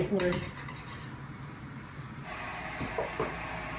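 A metal kitchen utensil clinking lightly against a pot and cutting board, with a couple of sharp clinks about three seconds in. A steady hiss starts about halfway through.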